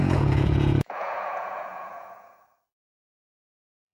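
Dirt bike engine running under way with wind noise, cut off abruptly about a second in, followed by a short rushing sound that fades out.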